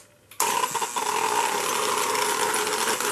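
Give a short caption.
Lionel 736 Berkshire O-gauge model steam locomotive held in place on the track under power: a few short clicks.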